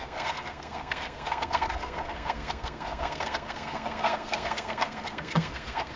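A litter of three-week-old Boston terrier puppies nursing: many small, irregular wet clicks and smacks of suckling, mixed with paws slipping and scrabbling on a plastic floor.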